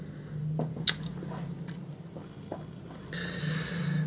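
A few sharp clicks and light rustling over a low steady hum, the loudest click about a second in, then a breath drawn in near the end.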